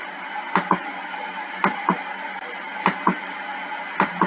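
Computer mouse clicking while paging through a PDF, five clicks about a second apart, each a quick press and release, over faint room hiss.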